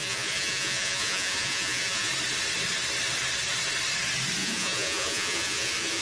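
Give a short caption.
Bathroom tap running steadily into a sink, a continuous hiss of flowing water.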